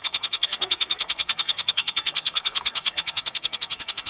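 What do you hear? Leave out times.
Tengkek buto (Javan kingfisher) calling in a fast, continuous rattle, played as a bird-training masteran recording.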